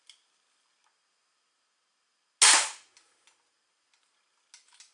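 A single crossbow shot at point blank from an Excalibur Vortex recurve crossbow: the string's release and the bolt's hit on the target merge into one sharp crack a little over halfway through, dying away in about half a second. A few faint clicks follow near the end.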